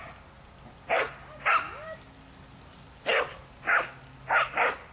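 A young herding dog barking at sheep: about eight short, sharp barks, some single and some in quick pairs, with pauses between.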